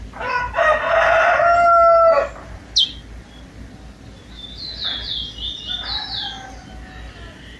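A rooster crows once: a long call of about two seconds, starting about half a second in. A sharp click follows, then a small bird gives a quick run of high chirping notes.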